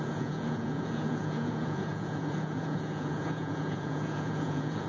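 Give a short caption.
Haul truck's diesel engine idling steadily, heard from inside the cab.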